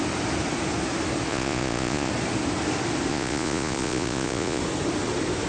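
Mountain stream cascading over and between boulders: a steady, loud rush of white water.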